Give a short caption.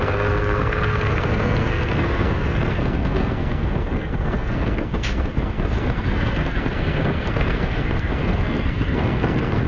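Steady loud engine drone and road noise of a moving vehicle in city traffic.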